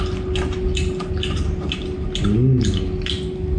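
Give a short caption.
Crunchy chewing of fried mealworms: a quick, irregular run of crisp crackles as they break in the mouth.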